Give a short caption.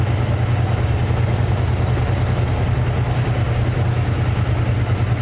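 A semi truck's diesel engine running steadily while the truck is under way, heard from inside the cab as a deep, constant drone with road noise.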